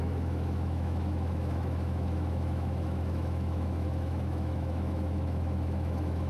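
Tour train's engine running steadily, a deep, even drone heard from an open passenger car while the train rolls along.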